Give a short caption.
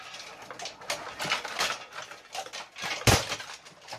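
Scrap parts of a tube television clattering and rattling as they are handled and cleared aside.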